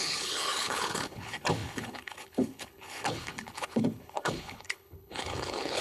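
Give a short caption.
Hand stapler snapping as it drives staples through a plastic vapour-barrier sheet into the wooden floor frame, a series of sharp, irregular clacks. Between the shots, the plastic sheet crinkles and rustles as it is pulled and smoothed.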